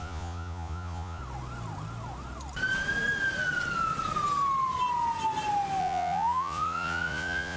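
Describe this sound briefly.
Emergency vehicle sirens.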